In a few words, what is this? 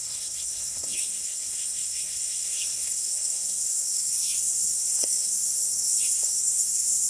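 insects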